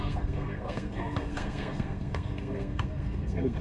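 Basketball bouncing on an outdoor hard court during play, a handful of sharp bounces spaced about a second apart, with players' voices around it.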